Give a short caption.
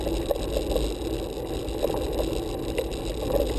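Steady, muffled rumble and rattle of a road bike's tyres and frame on rough asphalt, picked up through a camera mounted on the handlebars.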